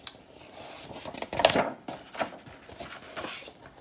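Paper pages of a large picture book being turned by hand: a small click, then a run of rustling and sliding paper sounds, loudest about halfway through.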